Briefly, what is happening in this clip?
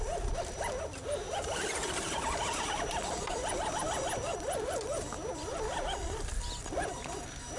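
Dogs whining and yelping in wavering, rapidly bending pitches.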